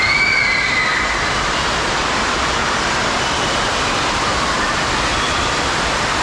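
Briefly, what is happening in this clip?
Steady rush of running water from water-slide runouts and landing pools echoing through an indoor water park hall.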